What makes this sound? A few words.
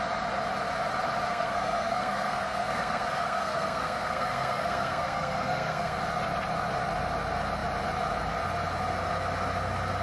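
engine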